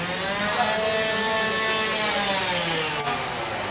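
An engine revving: its pitch climbs smoothly for about a second and a half, then eases back down over the next two seconds.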